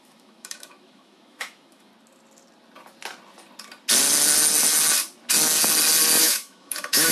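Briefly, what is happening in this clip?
Light metal clicks and knocks from parts being handled in a Dana 30 axle housing.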